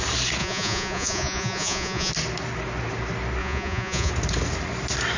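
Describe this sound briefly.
Paper handling: soft rustles and scrapes with scattered light ticks and taps, as hands shift disc-bound planner pages and press a round paper sticker into place.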